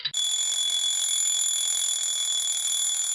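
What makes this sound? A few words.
alarm bell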